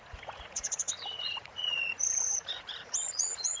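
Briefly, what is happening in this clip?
Tledekan gunung singing.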